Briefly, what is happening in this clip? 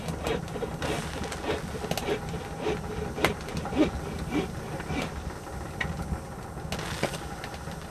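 Firewood crackling and popping in a small wood stove inside a canvas tent, with irregular sharp snaps.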